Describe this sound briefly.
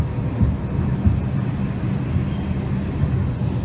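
New York subway R142 trains.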